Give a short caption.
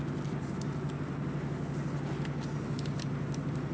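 A sheet of A4 paper rustling and crinkling as it is folded and creased by hand.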